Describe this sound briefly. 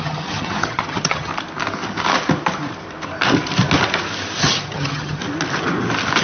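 Beagle rummaging inside a cardboard shipping box: cardboard rustling and scraping, with irregular knocks and rustles.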